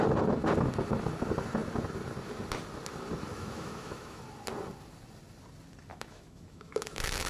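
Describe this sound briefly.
Shogun 'Zip and Zing' 200 g fountain firework burning.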